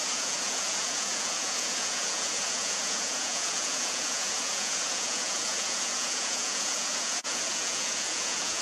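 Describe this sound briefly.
Wind moving through tall trees, fairly quiet.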